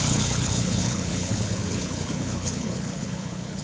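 A motor vehicle engine running steadily in the background, a low hum that slowly fades.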